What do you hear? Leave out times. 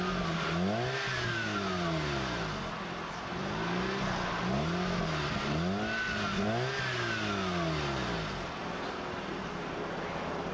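A 2004 Mazda RX-8's 1.3-litre Renesis twin-rotor rotary engine idling and being revved in repeated short blips, each rising and falling in pitch.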